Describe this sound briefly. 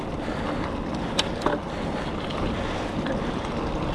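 Bicycle rolling along a dirt trail: steady tyre and riding noise with scattered sharp clicks and rattles from the bike.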